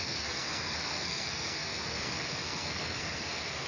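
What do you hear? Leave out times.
Rushing water.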